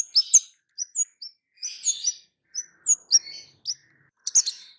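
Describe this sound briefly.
Caged kemade songbird calling steadily: rapid series of sharp, high 'cit' chirps mixed with short scratchy warbled phrases, the 'cit keres' calling that keepers use to get other birds to answer.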